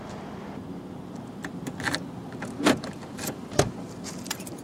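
Keys jangling and clicking at a car door lock, then the door latch clacks as the driver's door is unlocked and opened. The two loudest clacks come a little before the three-second mark and about a second later.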